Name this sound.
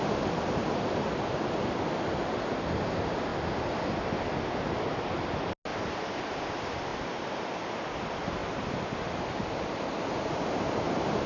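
surf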